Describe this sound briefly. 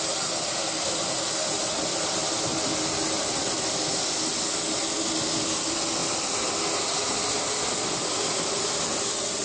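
LB&SCR A1 'Terrier' 0-6-0 tank engine hissing steadily with steam as it draws its train slowly out.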